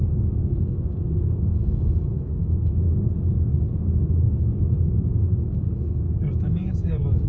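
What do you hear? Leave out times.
Steady low road rumble of a moving car, heard from inside the cabin.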